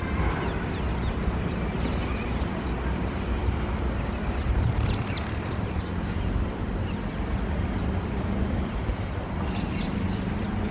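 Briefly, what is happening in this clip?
Steady low rumble of a WAG-12 electric locomotive and its double-stack container train approaching along the track, with a few short high chirps above it.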